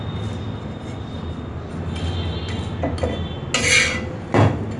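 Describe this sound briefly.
Metal spatula scraping on a tawa as a sandwich is pressed and turned over.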